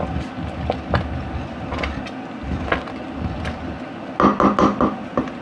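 Wooden spoon stirring thick tapioca pudding in a stainless-steel pot, with a few faint clicks and scrapes. Near the end comes a quick run of about five sharp knocks, the wooden spoon rapped against the pot.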